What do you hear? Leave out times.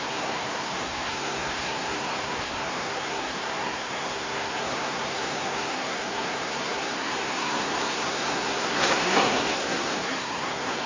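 Sea surf washing and breaking over a rocky reef shore.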